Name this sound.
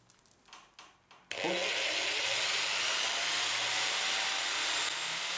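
electric drill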